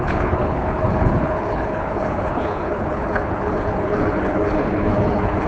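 Steady wind rushing over the microphone of a cyclist riding into a headwind, with a faint steady hum underneath.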